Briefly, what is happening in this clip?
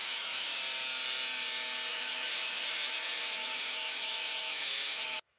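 Angle grinder running against a rusty steel bar, a loud steady whine that dips briefly in pitch as the disc is loaded.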